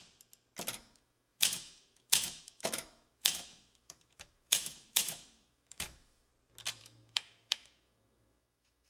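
Olympia manual typewriter keys striking the paper: about a dozen separate clacks at an uneven typing pace, stopping a couple of seconds before the end.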